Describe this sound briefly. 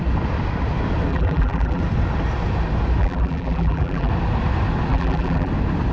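Freight train passing: tank cars, a covered hopper and a flatcar rolling by with a steady rumble of steel wheels on the rails.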